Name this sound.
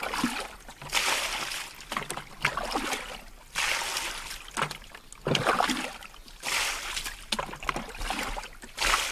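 fish splashing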